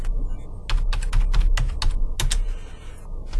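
Typing on a computer keyboard: an irregular run of about a dozen keystrokes while a name is typed in.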